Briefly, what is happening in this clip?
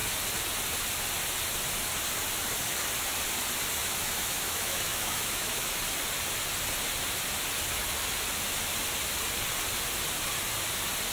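Steady rain falling on a rock-lined pool, mixed with small waterfalls splashing over lava rock: an even, unbroken hiss of water.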